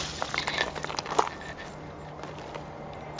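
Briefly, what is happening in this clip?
Footsteps and handling noise on dry dirt and brush.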